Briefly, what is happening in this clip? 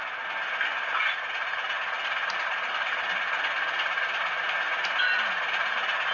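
Class 33 diesel engine sound idling steadily from a DCC sound decoder through the model locomotive's small loudspeaker, thin and tinny, with a few short clicks along the way.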